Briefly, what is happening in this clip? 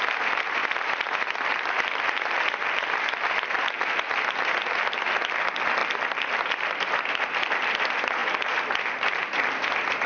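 Audience applauding steadily.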